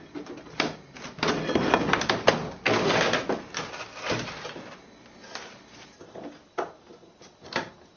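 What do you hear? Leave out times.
Work on a small plastic boat's deck and aluminium frame.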